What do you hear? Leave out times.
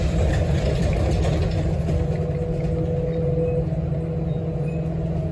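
Inside an articulated city bus under way.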